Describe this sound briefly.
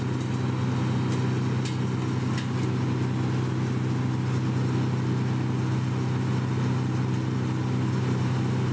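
Wood chipper's engine running steadily.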